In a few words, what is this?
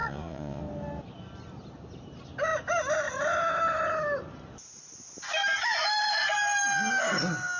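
rooster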